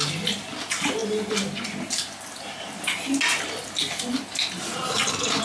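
People eating at a table: soft wet chewing and mouth sounds with scattered light clicks of dishes and cutlery, the sharpest about three and a half seconds in, under faint low voices.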